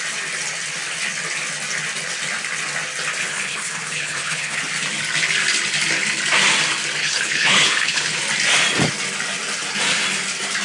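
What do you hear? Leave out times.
Bathtub tap running, a steady rush of water pouring and splashing into the tub. A handful of brief louder noises break through it.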